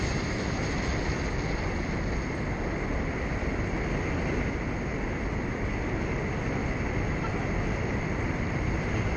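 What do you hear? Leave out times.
Steady road and wind noise of a moving car, an even rumble with a faint steady whine on top.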